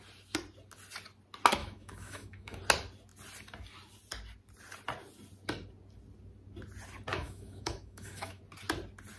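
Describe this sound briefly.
A deck of tarot cards being shuffled by hand.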